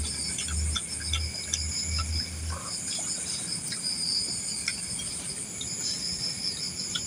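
Crickets chirping faintly in a steady, high-pitched, finely pulsing trill, with scattered small clicks.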